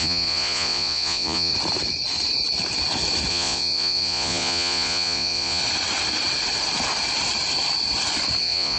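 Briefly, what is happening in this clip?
Steady chorus of night insects with two constant high trilling bands.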